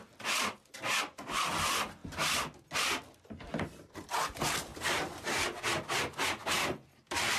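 Hand scraper scraping pigeon droppings off a loft floor in repeated strokes, about two a second, coming quicker in the second half.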